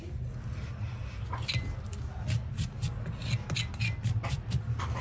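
Hand tool scraping and rubbing the sole of a horse's hoof in short, irregular strokes, about three or four a second from about one and a half seconds in, over a steady low hum.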